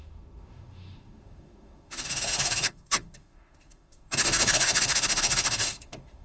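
Hacksaw blade cutting through a thin metal rod clamped in a bench vise: two spells of rasping sawing, a short one about one and a half seconds in and a longer one of about a second and a half, with a brief click between them.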